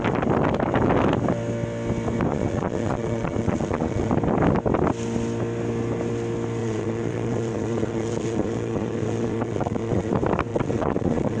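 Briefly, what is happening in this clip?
A boat's motor running at a steady speed.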